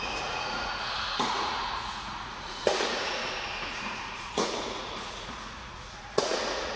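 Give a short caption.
Tennis rally in a large indoor hall.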